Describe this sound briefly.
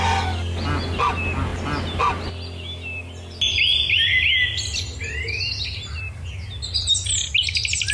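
Domestic goose honking.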